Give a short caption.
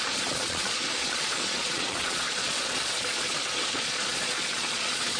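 A whole tilapia frying in a pan of hot oil: a steady sizzle, with a few faint pops.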